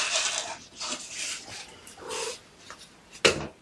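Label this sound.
kitten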